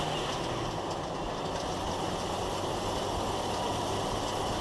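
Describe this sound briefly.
Jeep Wrangler accelerating on the road, heard from under the body.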